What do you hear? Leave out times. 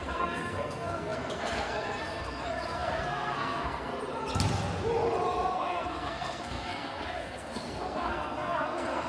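Futsal ball being kicked and struck on an indoor court, echoing in a large sports hall, with indistinct shouting from players and spectators.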